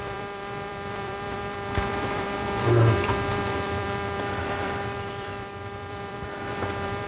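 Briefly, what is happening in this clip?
Steady electrical hum made of several tones.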